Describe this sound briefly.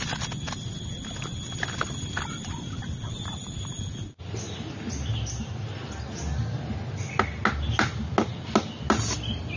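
Husked coconut being struck with a hand-held tool to crack its shell: sharp knocks, a few single ones.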